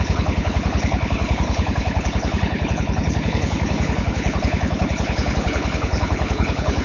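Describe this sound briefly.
Single-cylinder stationary diesel engine running steadily at a constant pace, driving a sawmill band saw through a long flat belt.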